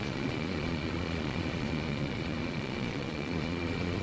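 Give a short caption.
Steady drone of a light aircraft's engine and propeller heard from inside the cockpit of an Aeronca Champ in flight.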